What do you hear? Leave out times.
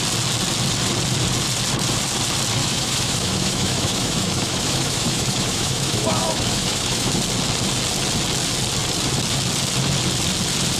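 Steady road and tyre noise with engine hum, heard from inside a moving car on a motorway.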